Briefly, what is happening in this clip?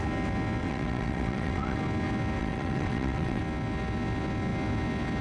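CFM56-7B turbofan engine of a Boeing 737-800 heard from inside the cabin while climbing after takeoff: a loud, steady roar carrying the buzzsaw drone of many steady tones from the fan.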